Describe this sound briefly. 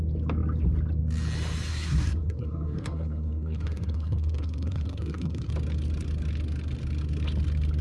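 Outboard motor idling steadily on a small boat, a low even hum.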